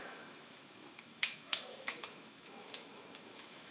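A small elastic hair band being wrapped around the end of a braid by hand: a few faint, sharp snaps and clicks, the loudest about one and a half seconds in.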